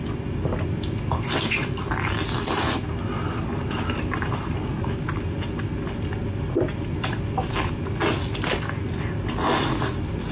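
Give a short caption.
Close-up eating sounds of a person biting, sucking and chewing soft, sauce-soaked food: wet smacks and slurps in irregular bursts.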